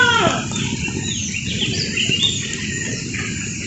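A rooster's crow tails off in the first half second. Then a few small birds chirp faintly, with short, high, falling notes, against quiet background noise.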